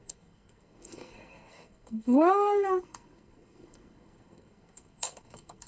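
A single short voiced call about halfway through, under a second long, rising in pitch and then holding. It is followed near the end by a few small clicks of small objects being handled.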